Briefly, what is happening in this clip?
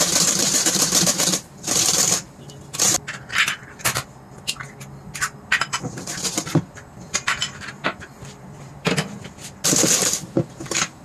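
Wire whisk beating chocolate batter in a stainless steel bowl.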